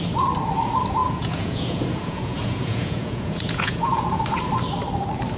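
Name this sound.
bird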